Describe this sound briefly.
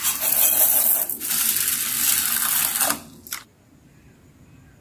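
Pouring in three bursts.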